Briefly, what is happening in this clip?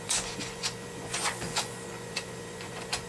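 A few faint clicks.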